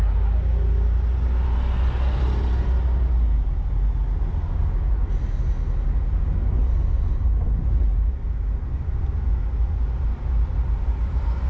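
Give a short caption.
Car driving through city traffic: a steady low road and engine rumble.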